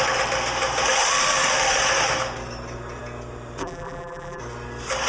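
Singer 20U industrial sewing machine stitching a zigzag through fabric at speed. The stitching stops about two seconds in, leaving its clutch motor humming steadily. Stitching starts again near the end.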